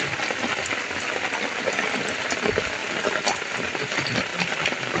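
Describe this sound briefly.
Heavy rain falling steadily: a dense, even hiss with many sharp taps of drops striking hard wet ground and brick walls.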